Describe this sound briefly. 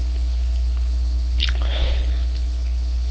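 Steady low electrical mains hum with a few short mouth and breath noises over it.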